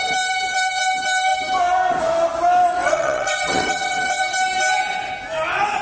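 A horn held in one long, loud tone that wavers slightly in pitch, with a thud a little under three and a half seconds in.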